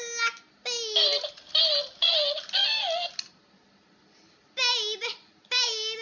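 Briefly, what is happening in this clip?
A toy copycat toucan repeating recorded speech back in a sped-up, very high-pitched voice, in short bursts of several syllables with two brief pauses.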